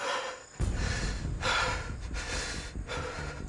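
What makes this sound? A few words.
breathing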